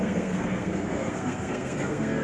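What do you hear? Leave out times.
Busy ice rink: a crowd of skaters talking, over the steady hiss and scrape of skate blades on the ice.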